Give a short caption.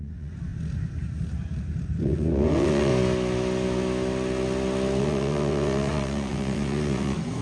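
Can-Am Renegade 1000 ATV's V-twin engine revving up and down.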